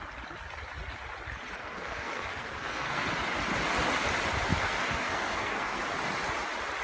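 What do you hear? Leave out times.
Small waves washing up onto a sandy shore.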